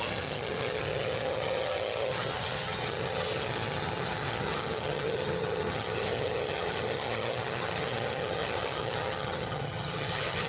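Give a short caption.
Several demolition-derby cars' engines revving hard, their pitch surging up and down over and over.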